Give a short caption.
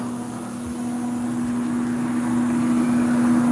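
Countertop air fryer running.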